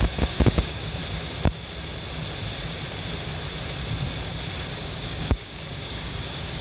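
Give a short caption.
Inside a car driving through heavy rain: steady low road and engine rumble under a constant hiss of rain and tyre spray.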